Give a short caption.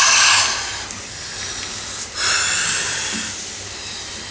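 A person breathing heavily.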